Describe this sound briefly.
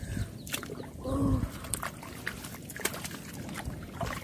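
Hands splashing and sloshing through shallow muddy water while groping for fish, with scattered small splashes and drips.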